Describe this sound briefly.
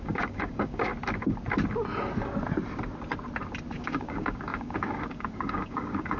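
Irregular small clicks, taps and light rattles of wires and a plastic mounting bracket being handled as a CB radio is fitted into an overhead mount.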